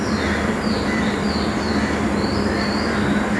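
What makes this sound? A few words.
bird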